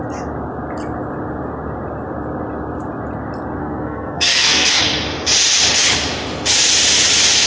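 A steady, muffled hiss. About halfway through, three loud bursts of harsh hiss come in, each lasting about a second, the last one held on.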